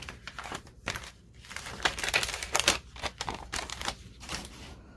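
Paper and card rustling and crinkling as hands slide a paper tag wound with baker's twine into a paper envelope. The irregular rustles are loudest about two to three seconds in.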